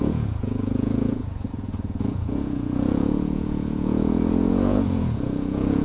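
Yamaha WR155R's single-cylinder engine through an aftermarket racing exhaust, running at low speed in stop-and-go traffic with the throttle opened and closed. The revs climb steadily to a peak about four and a half seconds in, then drop away.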